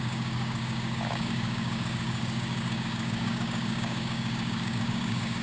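Car engine idling steadily, heard up close with the bonnet open, while it gets a slight tune: the carburettor's idle jet is being adjusted to get rid of a shake at idle.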